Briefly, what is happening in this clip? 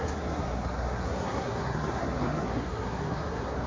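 Sightseeing boat's engine drone with water rushing along the hull, heard on deck.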